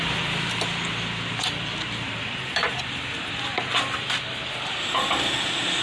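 A spanner working an 8 mm bolt on a Hero Splendor Plus handlebar mount: about five sharp metal clicks, irregularly spaced, over a steady hiss.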